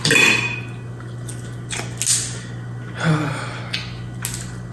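Eating sounds: a few short crackles and smacks from crab shell being pulled apart and food being chewed, the loudest right at the start, with one short low vocal sound about three seconds in. A steady low hum runs underneath.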